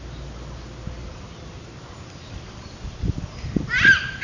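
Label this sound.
animal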